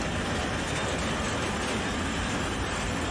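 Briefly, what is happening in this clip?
Freight train of covered hopper wagons rolling past, its wheels running steadily on the rails.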